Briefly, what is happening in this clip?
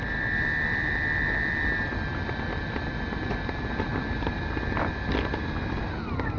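Electric motor of a Freewing AL37 RC model plane whining at low throttle as it taxis.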